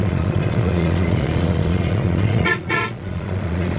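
Bus engine and road noise running steadily, with two short toots of the bus horn in quick succession about two and a half seconds in.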